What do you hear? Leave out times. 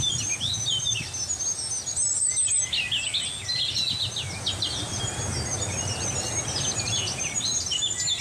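Several small songbirds chirping and twittering continuously, with a low background rumble underneath.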